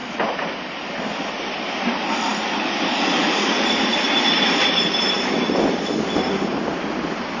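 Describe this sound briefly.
Nagasaki Electric Tramway streetcar approaching on street-running track, its running noise of motor and wheels on rail growing steadily louder, with a few sharp clacks.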